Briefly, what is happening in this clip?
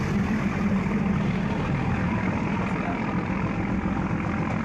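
Nilgiri Mountain Railway carriage running along the track, heard at an open window: a steady rumble of the moving coach.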